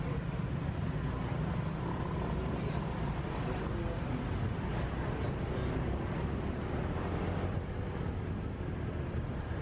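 Motorcycle taxi ride heard from the pillion seat: the small motorbike's engine running under steady low wind and road noise, with other traffic around.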